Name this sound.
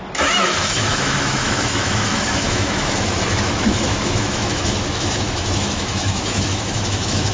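car engine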